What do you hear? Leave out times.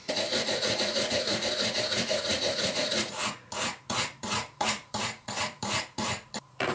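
Rusty steel pocket-knife parts being scrubbed with a hand wire brush and rubbed with a sanding block on a wooden bench: fast back-and-forth rubbing strokes in several bursts, with short pauses between them.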